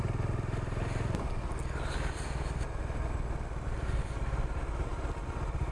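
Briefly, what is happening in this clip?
Bajaj Dominar 400's single-cylinder engine running as the motorcycle rides along.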